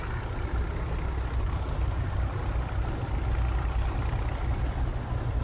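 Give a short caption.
A line of vintage tractors driving past one after another, their engines running in a continuous low rumble.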